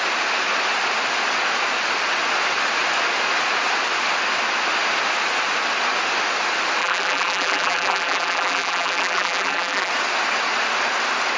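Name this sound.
rain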